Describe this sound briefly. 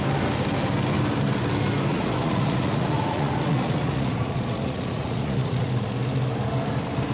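Monster truck engine running hard, its revs rising and falling as the truck drives and turns in the dirt.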